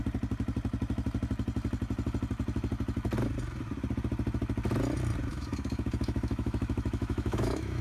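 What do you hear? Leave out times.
Honda CRF motorcycle engine idling steadily.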